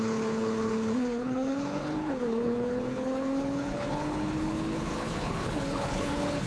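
Tuned Nissan GT-R's twin-turbo V6, heard from inside the cabin, pulling hard under full throttle on a rolling launch. The note holds steady at first, then climbs, drops sharply at an upshift just under two and a half seconds in, and climbs again for about four seconds before levelling off near the end.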